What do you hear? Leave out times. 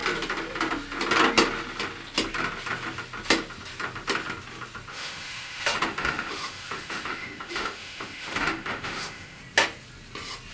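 Perforated metal spatula scraping and clinking against a metal kadhai as mawa (khoya) is stirred and fried. Irregular sharp clinks.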